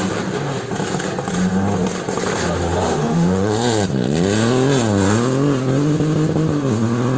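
A rally car's engine revving hard through a gravel hairpin, its pitch dipping and rising sharply about four and five seconds in as the driver lifts and changes gear. It then climbs steadily as the car accelerates away.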